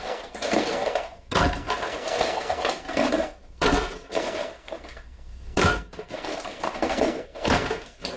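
Ice cubes from two trays tumbling and clattering into a Ninja blender pitcher in a series of bursts, about one every second or so.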